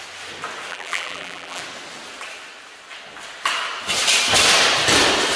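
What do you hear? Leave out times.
Steel mail and plate armour clanking and rattling as two armoured fencers close and grapple, with sharp knocks echoing in a large hall.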